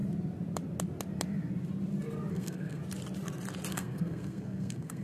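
Plastic lollipop wrapper crinkling and tearing as it is pulled open by hand: a few sharp crackles about a second in, then a denser run of crinkling.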